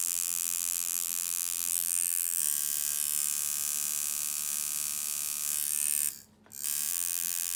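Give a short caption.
Horiyasu's custom-built tattoo machine buzzing steadily with a high, whining tone while tattooing skin.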